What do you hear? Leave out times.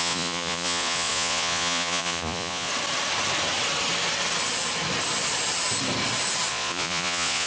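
Steady, loud hissing workshop noise, like compressed air or running machinery, with a few faint knocks of metal wire frames.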